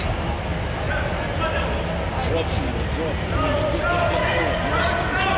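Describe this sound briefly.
Players and sideline spectators shouting and calling out during a youth soccer game, many short calls at a distance, over a steady low hum; a few sharp knocks, as of a ball being kicked, cut through.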